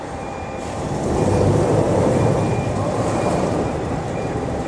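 Sliding guard doors of a flatbed CNC lathe being pushed open by hand, a rumbling slide of the doors along their rails. It builds about a second in and carries on for several seconds.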